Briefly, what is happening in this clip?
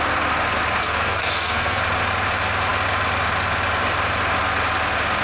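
Heavy diesel engines of the scrapping equipment.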